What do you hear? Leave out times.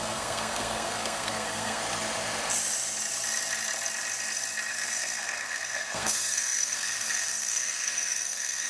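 Bench belt grinder with a 40-grit belt starting up and running with a steady hum.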